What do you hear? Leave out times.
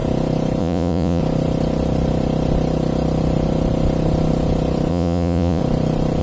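A small engine aboard an outrigger fishing boat, running steadily at a constant speed.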